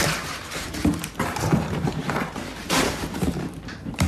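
Crumpled paper packing rustling as it is pulled out of a cardboard box, loudest at the start, with a few short knocks along the way.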